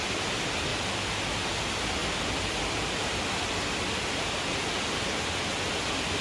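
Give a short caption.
Steady rush of water from a waterfall or mountain stream, an even hiss with no breaks or changes in level.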